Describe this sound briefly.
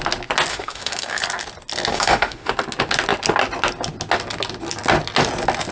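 Small hard-plastic action-figure parts and their packaging being handled: irregular clicks and taps with some crinkling.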